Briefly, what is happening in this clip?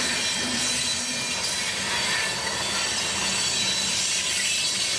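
Loaded coal cars of a long freight train rolling past close by: steady, loud noise of steel wheels on the rails, with a thin high-pitched wheel squeal over it.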